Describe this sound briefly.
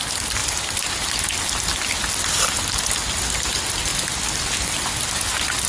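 Steady autumn rain hissing.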